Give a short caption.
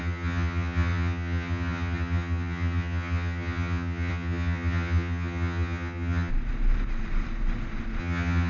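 Wind rushing over a hood-mounted camera's microphone, with the rumble of a Jeep Wrangler JK driving on a paved road.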